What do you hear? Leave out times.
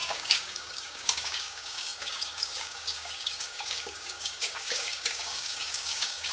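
Tap water running in a steady stream onto raw tripe in an aluminium colander, with irregular wet splashes and squelches as hands squeeze and rub the tripe under the flow.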